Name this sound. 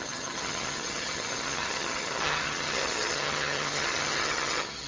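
drill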